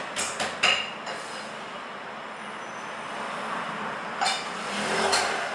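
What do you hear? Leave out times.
Cleaver chopping on a cutting block.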